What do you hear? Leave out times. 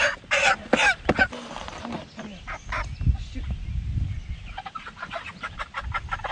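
Meat chickens squawking and clucking as they are grabbed by hand and lifted out of their pen.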